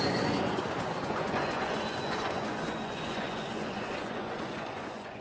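Steady mechanical din of a Fliegl push-off trailer's hydraulic push wall shoving a load of alfalfa out of the rear, with a faint high whine over it; it tapers off and fades out near the end.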